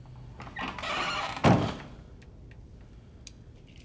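A brief rush of noise about a second in, ending in a single heavy thud, then quiet room tone with a few faint ticks.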